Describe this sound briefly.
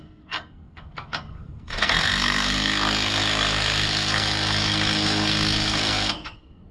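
Impact wrench hammering U-bolt nuts down on a trailer leaf spring in short bursts.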